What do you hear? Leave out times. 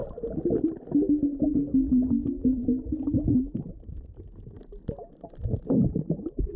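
Muffled water sound picked up by a camera held underwater in shallow water: a low rumbling with many small clicks.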